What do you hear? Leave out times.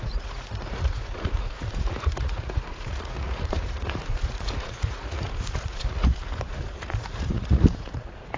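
A horse walking on a grassy dirt trail, heard from the saddle: soft, irregular hoof falls and knocks over a steady low rumble.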